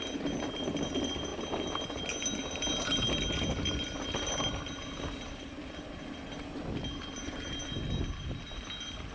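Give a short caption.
Mountain bike rolling down a rocky dirt trail: tyres crunching over loose rock and dirt, the bike rattling over bumps, with rushing wind on the microphone.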